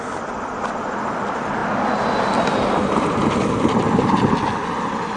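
A road vehicle passing on the adjacent road: a steady whoosh of tyre and engine noise that swells over about two seconds and then slowly fades.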